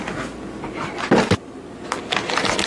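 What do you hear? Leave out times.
A cardboard box of plastic-wrapped granola bars being rummaged through as one bar is pulled out, with rustling and wrapper crinkling.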